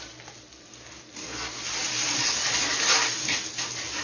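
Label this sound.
stirring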